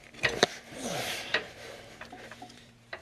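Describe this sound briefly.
Hands wrestling a spring-tensioned drive belt onto the PTO clutch pulley of a zero-turn mower: a few sharp metal clicks and knocks.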